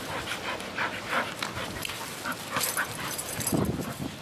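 A bull terrier and a grey young dog play-fighting: a run of short, irregular dog noises as they wrestle, with a louder, deeper sound about three and a half seconds in.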